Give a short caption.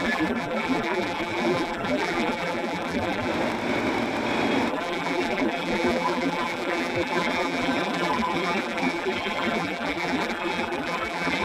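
Steady road and tyre noise of a car driving at highway speed, with the engine running under it.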